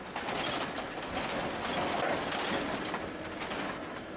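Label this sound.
bus interior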